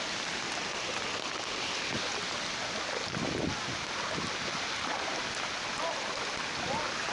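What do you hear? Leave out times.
Heavy rain pouring steadily in a thunderstorm, an even hiss with a few sharp ticks scattered through it.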